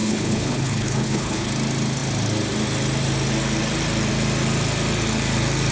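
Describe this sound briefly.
Walk-behind commercial lawn mower's engine running steadily as it cuts grass, with an even, pulsing hum.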